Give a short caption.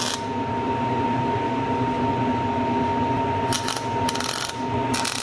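Arc welder laying short tack welds on a steel collar and shaft.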